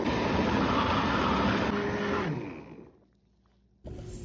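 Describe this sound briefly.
A few clicks.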